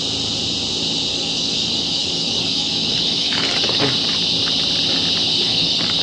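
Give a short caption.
Steady, loud chorus of insects chirring.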